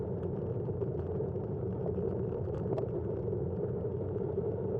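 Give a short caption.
Steady rolling noise of a bicycle ridden along a city street: tyres on pavement, with motor traffic in the background.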